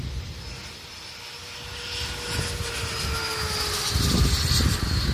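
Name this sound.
airplane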